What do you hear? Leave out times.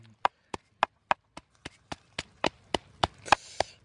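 Wooden pestle pounding red chillies in a mortar.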